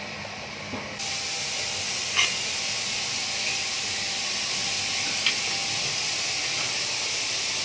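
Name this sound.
drum brake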